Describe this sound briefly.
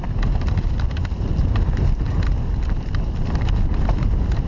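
Enduro mountain bike riding down a dirt forest singletrack: a steady low rumble of tyres on the trail and wind at the camera microphone, with scattered clicks and knocks from the bike.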